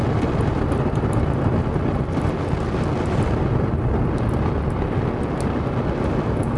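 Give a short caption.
A steady rumbling, rushing noise effect with a few faint crackles scattered through it; it starts and cuts off abruptly.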